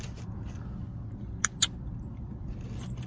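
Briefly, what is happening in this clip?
Ranch sauce squeezed from a small plastic dipping cup onto a burger and the food handled.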